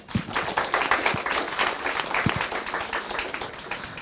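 Audience applauding faintly, a quick patter of many hands clapping that thins out and dies away near the end.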